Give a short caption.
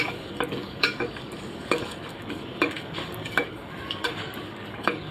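Hands squeezing and mashing chopped onion and tomato in a steel bowl to soften them.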